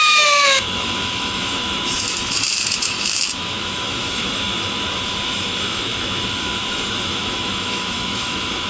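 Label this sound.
welder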